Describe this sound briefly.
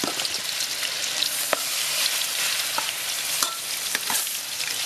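Pork rib pieces hit hot oil in a metal pan and start a loud sizzle all at once. They keep frying steadily, with scattered clicks and scrapes of a metal spatula stirring them against the pan.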